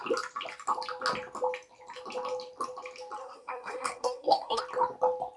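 Water running and splashing, with a steady faint hum beneath it; it stops abruptly near the end.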